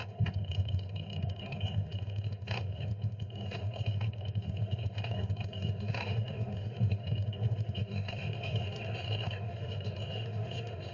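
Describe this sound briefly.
Steady rush of wind and tyre rumble picked up by a handlebar-mounted GoPro on a Bianchi Pista fixed-gear bicycle riding along a paved street. Frequent small clicks and rattles run through it.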